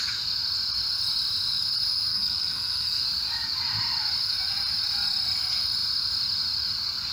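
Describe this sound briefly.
Steady high-pitched insect chorus, an unbroken buzz with no pauses.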